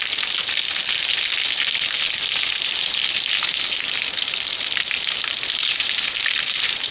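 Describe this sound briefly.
Water pouring out of a shot plastic gallon jug and splashing onto a board on top of a barrel, with small crackles through the stream.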